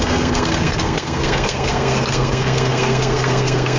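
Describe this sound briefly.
Several antique hit-and-miss gas engines running together: a steady mix of exhaust pops and mechanical clatter.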